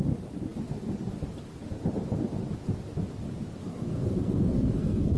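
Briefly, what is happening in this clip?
Thunder.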